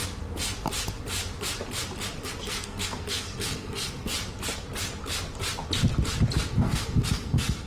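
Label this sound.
spray bottle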